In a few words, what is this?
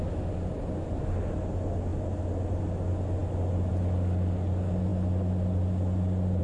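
motor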